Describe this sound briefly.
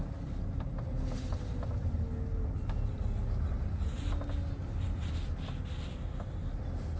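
Double-decker coach driving, heard inside the passenger cabin: a steady low rumble of engine and road noise, with the engine note rising and falling a few times.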